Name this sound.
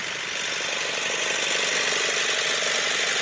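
speeder engine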